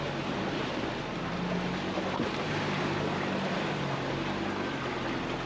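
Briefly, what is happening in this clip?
Ford Bronco's engine running at low crawling speed, its note rising and falling, over a steady rumble of tyres rolling on a muddy, leaf-littered trail. Scattered sharp clicks and knocks come from sticks and ground under the wheels.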